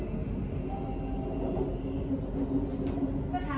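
BTS Skytrain electric metro train running: a steady rumble with a humming motor whine that grows stronger in the second half.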